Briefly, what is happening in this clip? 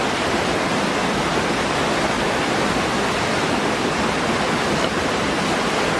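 Small waterfall pouring over rocks into a shallow pool.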